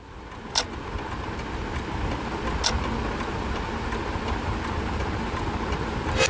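A clock ticking steadily and faintly over a low, steady room hum, with three sharper, louder clicks spread through it.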